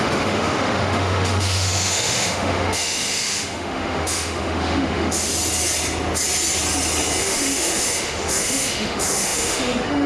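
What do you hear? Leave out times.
First Great Western HST passing at low speed.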